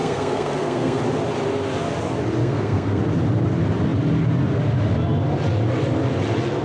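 A pack of IMCA Modified dirt-track race cars' V8 engines running at race speed: a loud, steady drone of several engine notes wavering up and down as the cars pass.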